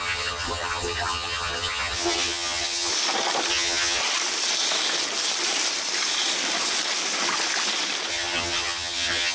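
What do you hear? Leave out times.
Stream water trickling through a wooden sluice gate into a pond, with a low rumble underneath.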